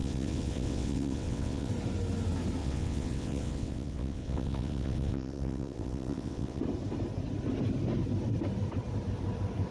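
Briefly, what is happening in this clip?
EMD diesel-electric locomotive rolling through a rail yard, heard from aboard: wheels clicking over rail joints and points above a steady low rumble.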